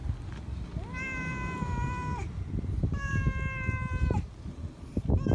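Tabby-and-white feral cat meowing loudly three times for attention, each meow about a second long and held at a steady pitch.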